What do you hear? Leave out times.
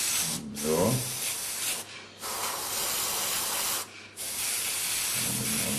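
Airbrush spraying paint: a steady hiss of air and paint from the nozzle.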